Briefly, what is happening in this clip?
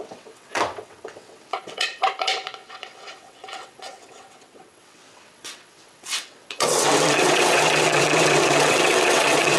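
Kobalt cordless drill running in three bursts, wavering in pitch as it drives a bolt into the hub on the drill press's disc. After some light clicks.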